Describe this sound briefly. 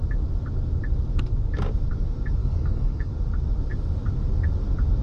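Car cabin road rumble inside a taxi in slow traffic.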